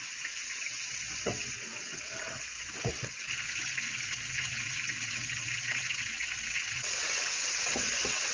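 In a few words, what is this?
frying pan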